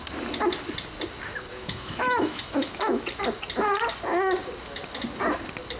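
Newborn puppies squeaking and whimpering while nursing: a string of short, high calls that rise and fall in pitch, coming every second or so.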